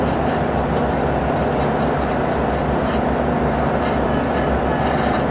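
Steady running noise of an airport ground vehicle driving across the apron: a constant low engine hum under a rushing noise, with no change in level.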